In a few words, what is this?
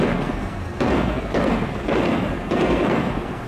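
gunshot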